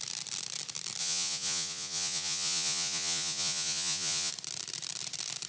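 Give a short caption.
Black Cat Bug Zapper ground fountain firework spraying sparks with a steady hiss.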